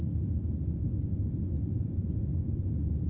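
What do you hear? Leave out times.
Steady low rumble of a Boeing 737's jet engines and rushing air heard from inside the passenger cabin during the climb after takeoff, with a faint steady high whine above it.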